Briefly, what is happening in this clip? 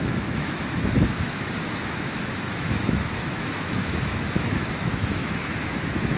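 A swollen mountain river in flood after heavy rain: fast, turbulent water rushing steadily.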